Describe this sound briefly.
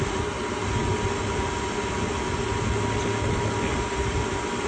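Steady drone of running machinery, a constant mid-pitched whine over an uneven low rumble.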